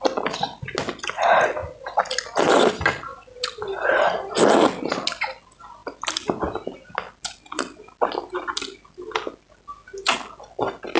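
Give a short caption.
Close-miked chewing and mouth sounds of someone eating rice and fish curry by hand: irregular smacks and clicks, a few of them louder.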